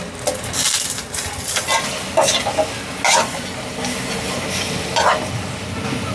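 Metal spatula and frying basket clinking and scraping against a wok several times as fried sweet potato wedges are tossed in caramelized sugar, over a faint steady sizzle of the bubbling sugar.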